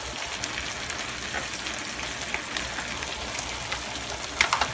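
Beef, carrot and onion stir-fry sizzling steadily in a wok, with scattered small pops and crackles. A short cluster of sharper clicks comes just before the end.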